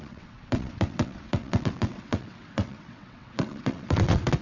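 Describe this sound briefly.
Daytime aerial firework shell breaking into salute reports.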